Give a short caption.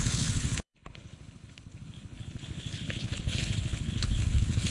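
Fish grilling on bamboo skewers over glowing charcoal, sizzling with small crackles from the embers.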